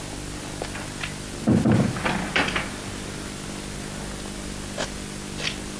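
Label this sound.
door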